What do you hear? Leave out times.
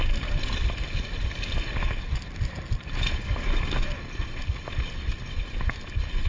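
Kona Supreme Operator downhill mountain bike ridden fast down a dirt jump trail: tyres on loose dirt, with the bike rattling and many short sharp knocks over bumps and landings. Heavy wind rumble on the microphone.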